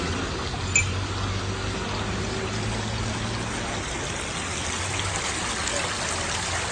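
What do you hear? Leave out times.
Water of a shallow stream flowing steadily over stones, a continuous rushing with a low rumble underneath.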